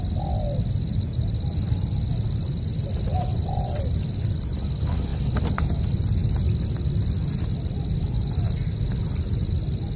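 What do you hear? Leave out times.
Birds calling in short, low, repeated cooing notes over a steady high insect drone.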